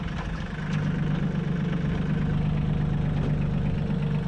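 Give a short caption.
Compact tractor engine running steadily while working.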